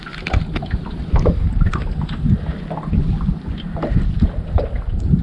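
Low wind rumble on the microphone, with scattered light clicks and taps from a small bass being swung aboard and handled.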